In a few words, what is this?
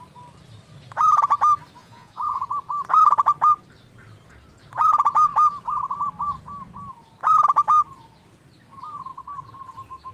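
zebra dove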